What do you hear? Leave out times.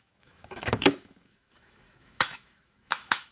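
Plastic bottles and caps handled on a countertop by gloved hands: scattered clicks, taps and knocks as bottles are picked up, set down and uncapped, with a few longer bursts of rustling and rattling.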